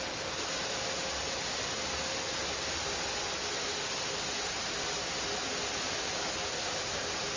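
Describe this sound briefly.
Soybeans pouring out of a grain truck's raised box into an elevator dump pit: a steady rushing hiss.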